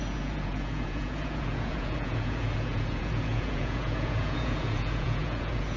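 Live-fish tank's pump and aeration running: a steady low hum under a hiss of churning water.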